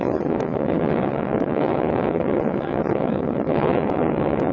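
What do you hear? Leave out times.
Wind buffeting the microphone over the steady wash of shallow surf at the shoreline.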